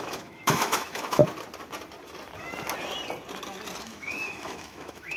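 Birds calling with short chirps that rise and fall, several times, after a loud brief clattering noise about half a second in.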